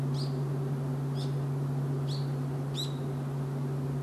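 Large Japanese temple bell (bonshō) with its deep hum ringing on after a strike, fading slowly. A small bird chirps four times over it, about once a second.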